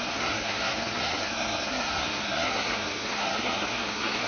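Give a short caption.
Sand-unloading pump engine running steadily, with the rush of a high-pressure water jet from a hose pouring onto wet sand in the barge's hold.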